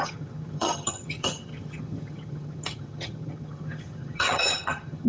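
Metal forks clinking and scraping against china plates during a meal. There are a few sharp single clinks, and a louder cluster of clatter near the end.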